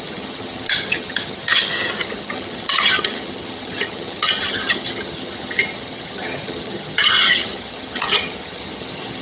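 Fork scraping and clinking against the inside of an opened metal tuna can as water-packed tuna is scooped out, in about a dozen short, scattered scrapes and clicks.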